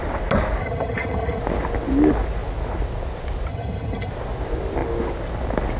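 A Cold Steel Perfect Balance Thrower, a heavy one-piece steel throwing knife, strikes a wooden log target and sticks, a single sharp thunk under half a second in.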